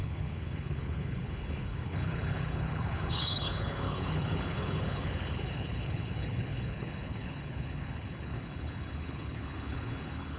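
City street traffic: a steady rumble of passing vehicles, with a brief high-pitched tone about three and a half seconds in.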